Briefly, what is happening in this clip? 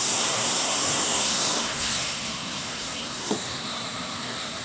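Hot air rework station blowing a steady hiss of air to melt the solder under a corroded chip.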